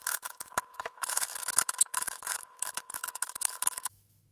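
Kitchen knife chopping onion and green chillies on a cutting board: quick, uneven taps of the blade striking the board, which stop suddenly about four seconds in.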